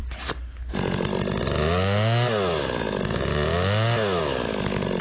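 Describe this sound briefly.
Chainsaw revved up and down several times.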